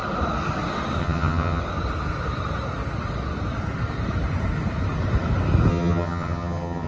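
A South Western Railway electric multiple unit passes at speed, with steady wheel-on-rail noise and a steady higher tone over it. A loud low rumble swells about five and a half seconds in and cuts off suddenly.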